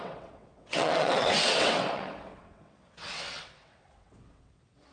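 Tool work on a steel door frame at its base: a loud, harsh grating burst of metal about a second in, lasting just over a second, then a shorter, fainter one about three seconds in.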